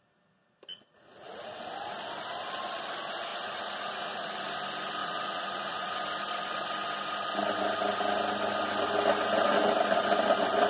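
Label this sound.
CNC mill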